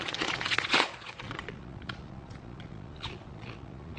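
Crisp spicy potato chips being bitten and chewed, with the foil chip bag rustling; the densest crackling comes in the first second, then smaller scattered crunches.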